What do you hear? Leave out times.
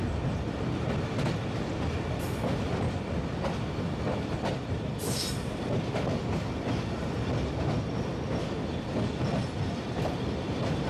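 Pakistan Railways passenger train heard from aboard, running steadily: a continuous rumble of wheels on rails with clickety-clack from the rail joints.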